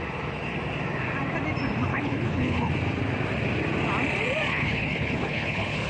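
Steady motor-vehicle engine noise that swells a little around the middle, with indistinct voices talking in the background.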